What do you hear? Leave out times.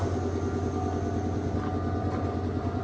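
Red Meitetsu two-car electric train standing at the platform, its onboard equipment running with a steady hum and whine.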